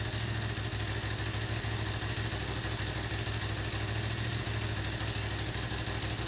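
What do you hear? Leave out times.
Honda CX500's liquid-cooled V-twin running.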